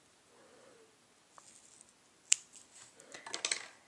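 Scissors cutting strips of foam tape: one sharp snip about two and a half seconds in, then a quick run of small clicks and snips near the end.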